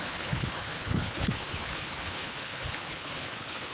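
Steady hiss of heavy hurricane rain falling, with a few brief low thumps in the first second and a half.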